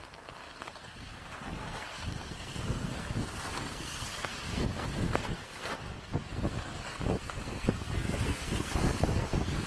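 Gusty wind buffeting the camera microphone in uneven low rumbles, stronger in the second half, over the steady hiss of heavy rain.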